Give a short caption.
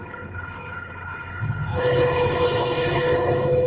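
DFB-class diesel locomotives sounding their air horns in a series of held blasts, with the noise of a train passing close by and its wheels clicking over the rail joints.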